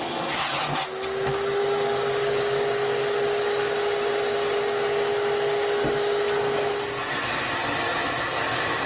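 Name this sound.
shop vac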